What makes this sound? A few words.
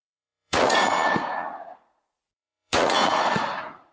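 handgun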